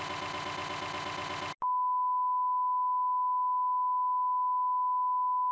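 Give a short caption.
A dense, noisy wash of sound cuts off abruptly, and a single steady 1 kHz line-up test tone, the tone that goes with broadcast colour bars, starts at once.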